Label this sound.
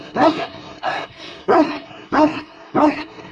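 dog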